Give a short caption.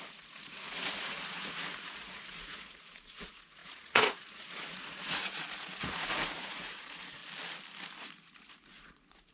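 Layered fabric, felt and faux leather, rustling and crinkling as it is lifted, turned over and smoothed by hand.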